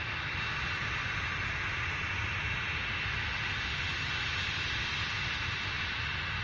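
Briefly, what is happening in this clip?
Jet airliner turbofan engines of a landing Embraer 190.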